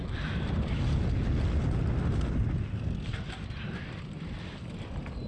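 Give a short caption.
Wind buffeting the microphone while a mountain bike rides fast down a dirt forest trail, with tyre noise on the dirt and occasional rattles from the bike over bumps.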